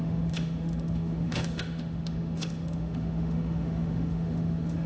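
Ratchet head of a torque wrench clicking a few times, irregularly, as the air spring's upper bracket bolts are tightened down. A steady low hum runs underneath.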